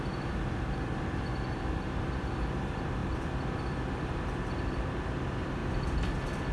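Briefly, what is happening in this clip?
Dennis Dart SLF bus with an Allison AT545 automatic gearbox heard from inside the saloon, its diesel engine driven hard with a steady drone.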